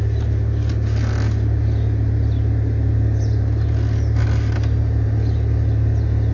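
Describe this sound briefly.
Steady low mechanical hum.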